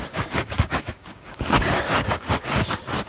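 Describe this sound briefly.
Close, irregular rubbing and scraping with small knocks: hands cleaning around the hole in a Ferguson TEF20 tractor's gearbox casing.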